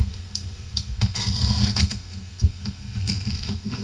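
Kitchen knife blade cutting the seal label along the seam of a cardboard phone box: a run of small clicks and scratching strokes, with a longer scrape a little over a second in.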